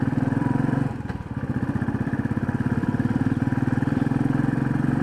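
Royal Enfield single-cylinder motorcycle engine running steadily under way, heard from the rider's seat, with an even, rapid beat. Its sound eases briefly about half a second in, then picks up again.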